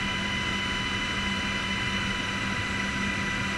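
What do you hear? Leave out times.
Military helicopter's turbine engines and rotor running steadily while it taxis, heard from inside the cockpit.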